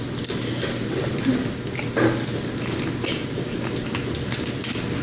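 Scattered small clicks, knocks and crinkles of eating at a table: fast-food cardboard boxes and paper wrappers handled, and a small plastic juice bottle's cap twisted.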